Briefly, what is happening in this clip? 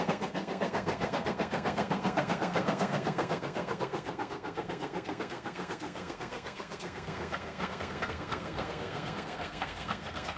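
Steam locomotive working hard as it hauls a train past.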